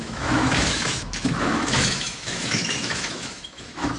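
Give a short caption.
Crushed stone and rubble tipped out of a bucket onto a rubble-strewn floor, clattering and rattling in a string of uneven bursts, with gravel crunching underfoot.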